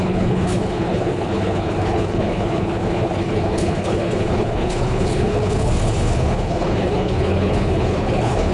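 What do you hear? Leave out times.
Scania K230UB bus's five-cylinder diesel engine and drivetrain running under way, heard from inside the bus. It makes a steady low drone.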